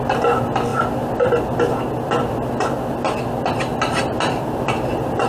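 A utensil tapping and scraping pineapple puree out of a stainless steel mixing bowl: irregular light clicks, about two or three a second, some with a brief metallic ring.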